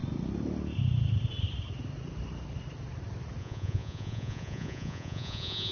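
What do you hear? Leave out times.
Busy city street traffic: motorcycles, scooters and autorickshaws running and idling at a junction.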